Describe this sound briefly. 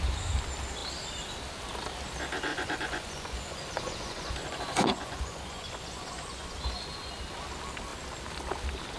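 Scattered clinks of a metal ladle and spoon against a metal wok and its metal lid.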